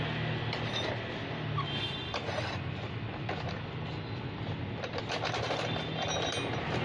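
Metal spring compressors being loosened and taken off a strut's coil spring: irregular clicks, knocks and short metallic clinks as the threaded rods are turned with a steel bar and the hooks shift against the coils.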